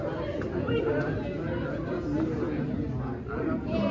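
Many overlapping voices chattering in a large, echoing room: a crowd of teenagers talking at once.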